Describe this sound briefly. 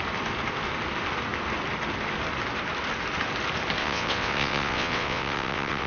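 Steady rain falling on a rooftop: an even hiss with scattered sharper drop hits.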